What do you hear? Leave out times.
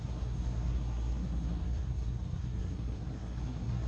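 Steady, loud drone of a Douglas C-47's twin radial piston engines in flight, heard inside the cabin with the jump door open so the slipstream rushes through.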